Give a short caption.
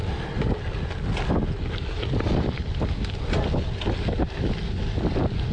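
Wind noise buffeting the microphone of a racing cyclocross rider's camera, over a dense run of short rattles and knocks from the bicycle.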